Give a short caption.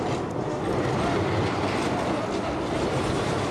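E&F Miler Industries Hi-Miler steel roller coaster cars running along the track: a steady rumble of wheels on steel rail, with clicks and clacks over the track joints.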